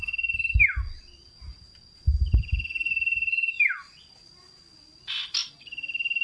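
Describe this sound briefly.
Common iora (cipoh / sirtu) singing in a cage.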